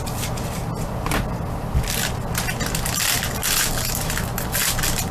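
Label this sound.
foil wrapper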